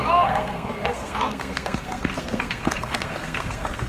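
Footballers shouting on the pitch, loudest in the first half second, with fainter calls and scattered short knocks of boots and ball through the rest.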